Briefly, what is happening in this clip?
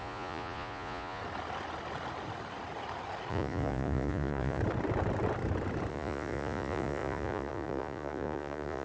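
A vehicle engine running with road and wind noise while driving along a paved road.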